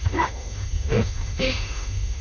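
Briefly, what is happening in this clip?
A heavy basin of fish being lifted onto a scale.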